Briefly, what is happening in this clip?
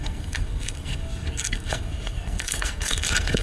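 Paperboard cigarette pack being pulled apart at its glued seams by hand: scattered small crackles and clicks.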